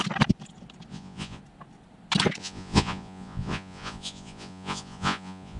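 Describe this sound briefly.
Light, irregular clicks and taps of hand work while soldering motor wires onto a drone's ESC: the soldering iron, wires and carbon frame knocking against each other and the desk mat.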